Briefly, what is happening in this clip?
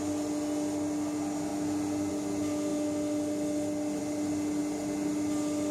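Muller Martini Panda clamp binder and its 12-station gatherer running in production: a steady machine hum with a strong low drone over a constant hiss.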